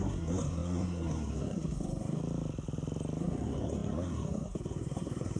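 2012 KTM 250 XC-F's single-cylinder four-stroke engine running under riding, freshly rebuilt, its revs rising and falling with the throttle and dropping to low revs about two and a half seconds in before picking up again.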